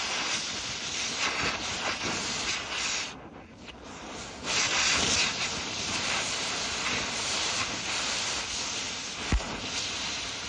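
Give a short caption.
Oxy-acetylene cutting torch hissing steadily as it cuts through a rifle's steel parts.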